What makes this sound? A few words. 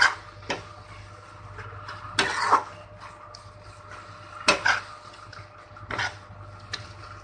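spatula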